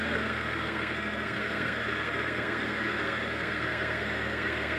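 Old Ford tractor's diesel engine running steadily at a constant, low speed.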